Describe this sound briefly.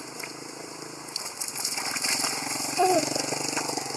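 Water splashing as macaques wrestle in a shallow pond.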